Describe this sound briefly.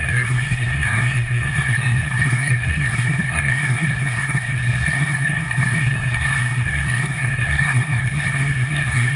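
Drag-race Chevy LUV truck's engine idling loud with a choppy, uneven beat, heard from inside the cab.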